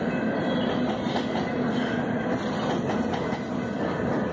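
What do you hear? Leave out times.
Freight train's covered hopper cars rolling past close by: a steady rumble and clatter of steel wheels on rail.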